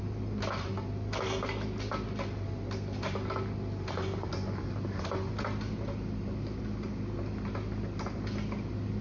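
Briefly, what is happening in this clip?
Mini excavator's diesel engine running at a steady speed, with scattered sharp knocks from the machine at work.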